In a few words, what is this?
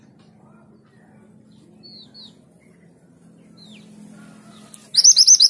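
minivet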